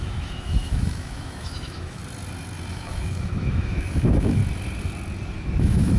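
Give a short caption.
Wind buffeting the microphone.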